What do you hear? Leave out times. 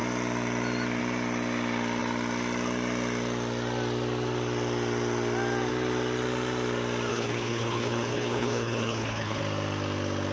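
New Holland 3630 tractor's three-cylinder diesel engine running steadily under load while pulling a disc harrow through dry soil.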